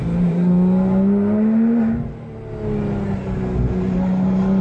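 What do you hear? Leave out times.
Porsche 991 GT3's flat-six engine heard from inside the cabin, revving up and down as the car accelerates and shifts. The pitch climbs, drops quickly and climbs again several times, with steadier stretches of cruising in between.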